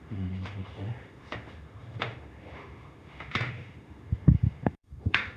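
Kitchen knife chopping bitter gourd on a cutting board: sharp single cuts about once a second, with a quick run of heavier thuds about four seconds in.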